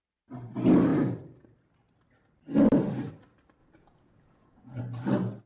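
Three harsh roars from a large animal, about two seconds apart, each lasting about a second.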